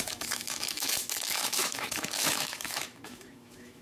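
Crinkling and crackling of a foil trading-card pack wrapper being handled, lasting about three seconds and stopping abruptly.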